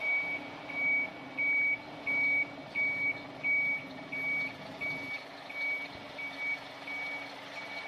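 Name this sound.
reversing alarm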